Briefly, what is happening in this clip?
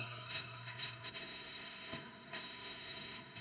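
Spray paint hissing in many short bursts as the freshly rebuilt drive shafts are painted. A brief ring like a telephone bell.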